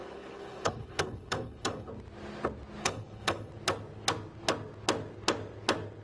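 Hammer driving a nail into a wooden roof truss: about fourteen steady blows, roughly two and a half a second, beginning about half a second in. A steady low hum runs underneath.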